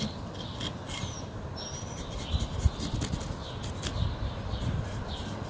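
Pencil scratching lines onto a wood block in short strokes, faint against a low outdoor background, with a couple of small bird chirps early on.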